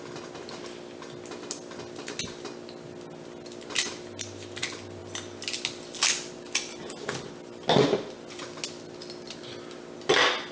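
Stainless steel watch bracelet and case being handled in plastic wrap: scattered small metal clinks and clicks, with two louder knocks about seven and a half and ten and a half seconds in.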